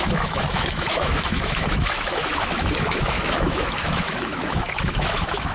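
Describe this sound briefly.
Double-bladed kayak paddles dipping and pulling through lake water in hard, repeated power strokes: a run of splashes and drips off the blades, with wind rumbling on the microphone.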